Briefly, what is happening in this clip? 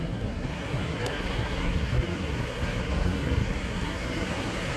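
Wind buffeting the microphone, a steady rush with gusty low rumbling.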